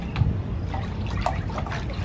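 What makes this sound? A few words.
water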